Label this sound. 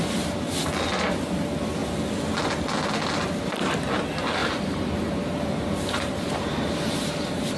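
room noise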